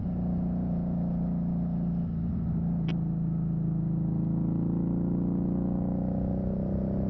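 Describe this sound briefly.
Motorcycle engine heard from the rider's seat while riding along a winding road.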